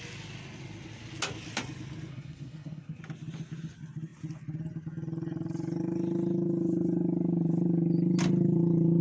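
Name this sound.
pickup engine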